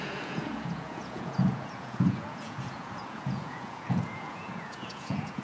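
Muffled hoofbeats of a horse cantering on a soft arena surface: about six dull thuds at uneven intervals.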